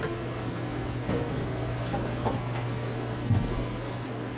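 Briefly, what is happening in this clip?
A steady low hum, like a ventilation fan or air-conditioning unit.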